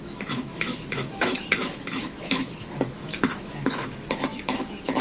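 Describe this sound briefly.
Eating noises close to the microphone.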